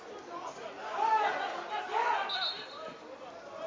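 Distant voices shouting across the ground, with two louder calls about one and two seconds in.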